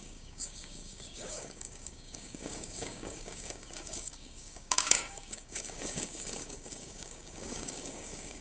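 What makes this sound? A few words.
cat feeding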